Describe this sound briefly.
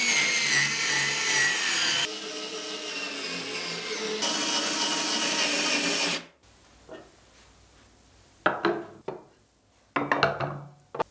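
Pine boards of a flat-pack wooden crate knocking and clattering as they are handled and fitted together.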